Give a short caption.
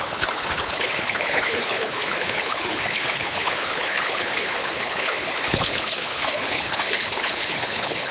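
Shallow mountain stream running and splashing over rocks.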